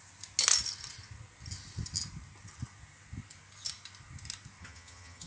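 A refrigeration manifold gauge set being picked up and handled: a sharp metallic clack a little under half a second in, then scattered light clinks and knocks from its brass fittings and hoses.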